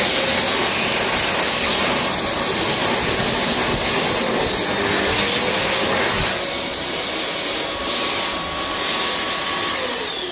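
Stainless steel wall-mounted electric hand dryer blowing hard on a hand: a loud, steady rush of air with a faint motor whine. It gets a little quieter about six seconds in, and the whine falls in pitch near the end.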